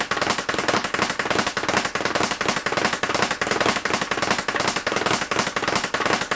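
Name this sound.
speed bag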